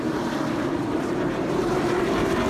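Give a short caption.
Pack of NASCAR Cup stock cars with V8 engines accelerating on a restart, their combined engine note growing louder and rising slightly in pitch as the field approaches.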